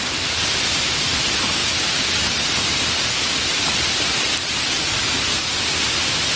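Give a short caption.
Hard rain falling: a steady, dense hiss with no let-up and no thunder.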